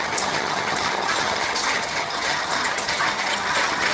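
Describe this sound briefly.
Steady rain falling: an even hiss with a dense patter of single drops.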